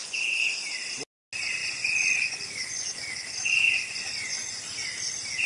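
Chorus of insects: a steady high trill with a louder chirping call repeating about every second and a half, short falling calls and quick high notes. All sound cuts out for a moment about a second in.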